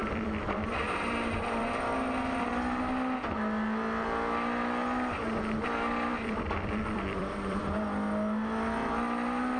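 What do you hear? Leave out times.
BMW M3 E30 Group A rally car's four-cylinder engine at racing pace, heard from inside the cabin, loud throughout. Its revs climb and drop again and again as the driver shifts gears and lifts for corners.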